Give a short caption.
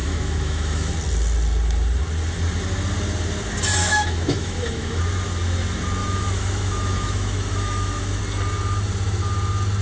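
Heavy diesel of a JCB 436ZX wheel loader (Perkins 1006.6T turbocharged six-cylinder) working under load.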